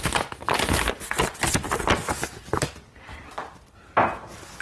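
Crinkling and rustling of plastic and paper packaging being handled and opened, a dense run of sharp crackles that thins out, with one sharper knock about four seconds in.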